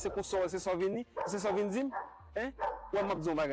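Speech only: two people talking in a conversation, a man and then a woman.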